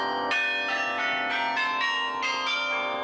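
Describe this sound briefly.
Bruges Belfry carillon playing a tune on its automatic mechanism.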